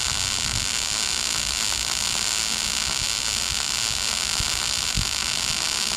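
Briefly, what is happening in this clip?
MIG welding arc from a YesWelder Firstess MP200 running a bead on 1/8-inch mild steel at about 80 amps: a steady crackling sizzle.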